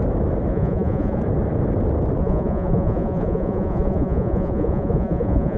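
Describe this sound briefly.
Steady, loud rush of wind and water noise from a small motorboat under way across choppy water, with faint light ticks scattered through it.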